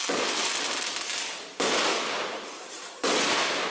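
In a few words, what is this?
fireworks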